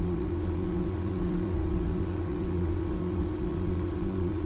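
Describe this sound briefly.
Steady background hum and hiss.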